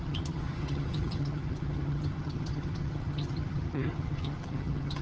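Pieces of biscuit-dough donuts frying in hot oil, a faint scattered crackling and popping over a steady low hum. A brief falling vocal sound about four seconds in.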